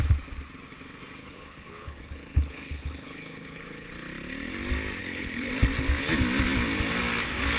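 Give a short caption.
Onboard sound of a Yamaha YZ125 two-stroke motocross bike riding a dirt track, its engine mixed with wind on the microphone and low knocks from the bumps.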